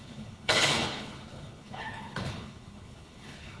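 Oven door and rack being worked to put a foil-covered baking dish in: a loud metallic clunk about a second in that rings away briefly, then quieter scraping and a knock about halfway through.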